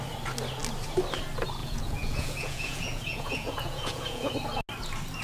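Domestic chickens clucking, with a quick run of short, high chirping notes starting about two seconds in.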